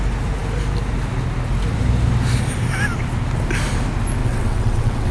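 Short school bus engine idling with a steady low rumble. A few brief higher sounds break in between about two and four seconds in.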